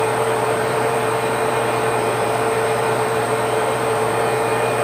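Room tone: a steady low electrical hum with a faint higher tone over background hiss, unchanging throughout.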